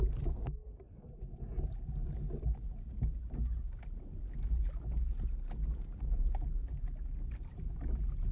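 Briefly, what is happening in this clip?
Wind buffeting an action camera's microphone on a kayak on open water, a steady low rumble, with scattered small knocks and taps on the boat.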